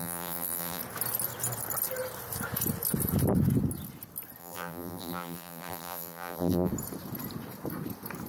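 Dogs tussling over a twig on dry dirt, with paws scuffing and small knocks throughout. Two short low growls stand out: the louder, lasting about a second, comes about three and a half seconds in, and a shorter one comes about six and a half seconds in.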